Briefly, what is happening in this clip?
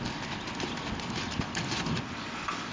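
Hoofbeats of a purebred Arabian mare trotting on arena sand, soft and muffled, with a few sharp clicks in between.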